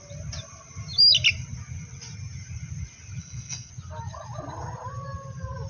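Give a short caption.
Chickens calling in three long, pitched bouts, with small birds chirping throughout.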